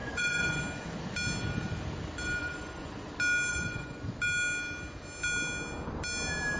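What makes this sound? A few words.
crossing bell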